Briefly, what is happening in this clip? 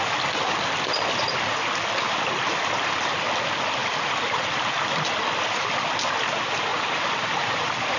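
Shallow river water running over stones: a steady babble.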